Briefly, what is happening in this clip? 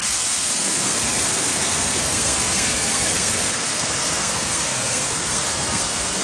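Steady rush of a large waterfall in heavy flow, pouring down a rock face into a pool.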